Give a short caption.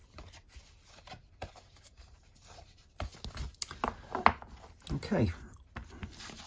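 Glossy card prints being handled and flipped through.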